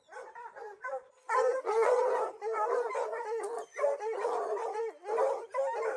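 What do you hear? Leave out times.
A pack of hunting hounds baying and howling at a mountain lion treed above them: the treed bark that tells the hunters the cat is up a tree.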